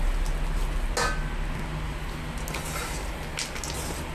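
Rubber scraper stirring syrup-coated oats and chopped nuts in a metal bowl: faint rustling with a few light clicks, the sharpest about a second in, over a steady low hum.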